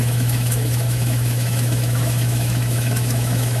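Aquarium water circulation: a steady trickle of moving water over a low, steady pump hum.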